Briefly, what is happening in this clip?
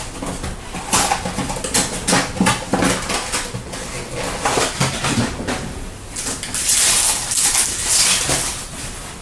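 Trading-card packs being torn open and the cards handled.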